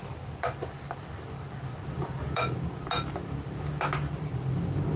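Slime being stirred in a plastic tub, with a handful of sharp, separate clicks as the stirrer knocks against the container, over a faint steady low hum.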